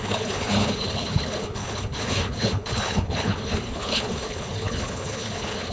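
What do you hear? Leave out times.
Abrasive tool scraping a wooden branch in a fast run of strokes as it is shaped into a stick, pausing briefly a few times.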